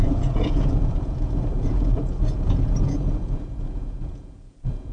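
Low road rumble inside a moving car's cabin from tyres and engine, fading away almost to silence near the end.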